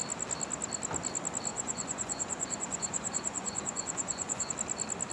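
Insects chirping, typical of crickets: a high, steady trill of rapid even pulses, about seven or eight a second, with a second, slower chirp lower down, over a faint even background noise.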